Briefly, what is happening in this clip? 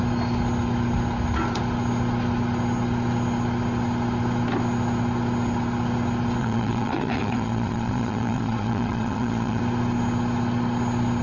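Heil 5000 rear-loader garbage truck's engine idling.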